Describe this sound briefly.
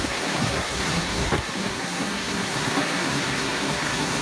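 Haitian XL200 automatic rollover car wash machine running over a car: a steady rushing noise of its rotating brushes, spray and motors.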